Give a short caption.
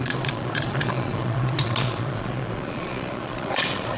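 Hard plastic Play-Doh playset pieces clicking and knocking together as they are handled: scattered sharp clicks and taps.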